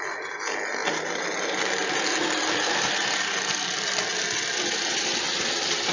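Hornby OO gauge model goods train, hauled by a GWR 0-6-0 pannier tank locomotive, running along the track. It makes a steady mechanical whirr and rattle that grows louder about half a second in as the train passes close.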